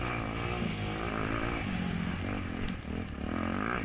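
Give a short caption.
Motocross bike engine revving up and down again and again through the gears as it is ridden hard around a dirt track, heard from the rider's helmet camera, with some clatter.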